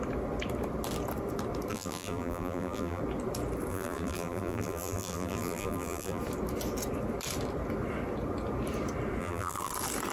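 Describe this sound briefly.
Biting into and chewing crispy fried chicken close to the microphone, the breading crunching in short clusters of bites. Before the eating starts, a few faint clicks and rustles of a hot sauce packet being opened.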